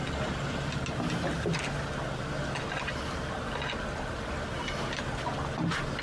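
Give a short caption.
Scattered clicks and light knocks of plastic and metal parts being handled as a pressure washer's metal lance is fitted into its plastic spray gun, over a steady low hum.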